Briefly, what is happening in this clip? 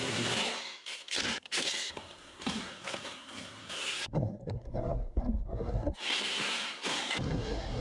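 Large cardboard shipping box being handled and unpacked: cardboard scraping and rustling, with flaps and packing pulled about and several sharp knocks.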